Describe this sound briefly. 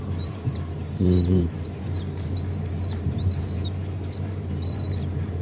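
Week-old pigeon squabs peeping.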